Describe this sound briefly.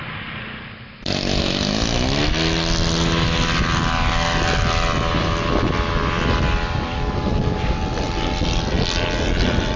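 Engine of a Hangar 9 Saratoga radio-controlled model airplane, its propeller drone rising and falling in pitch.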